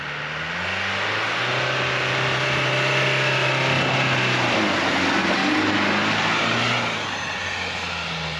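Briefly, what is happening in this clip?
Land Rover Defender's engine working hard as it climbs a snow-covered track, the revs rising and falling again and again as the tyres push through the snow.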